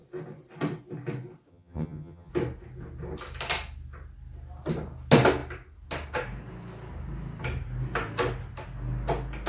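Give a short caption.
Plastic touchscreen housing being handled and opened with a screwdriver: irregular clicks, knocks and clunks of hard plastic.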